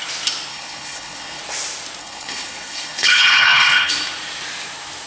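Iron weight plates on a loaded Rolling Thunder grip handle clanking once, about three seconds in, as the handle is lifted off the floor, ringing for about a second. A few faint metal ticks before it.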